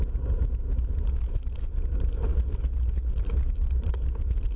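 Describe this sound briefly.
Mountain bike rolling fast over a gravel track: a steady, loud low rumble from wind buffeting the bike-mounted camera's microphone and tyre noise on the gravel, with scattered small clicks and rattles from the bike.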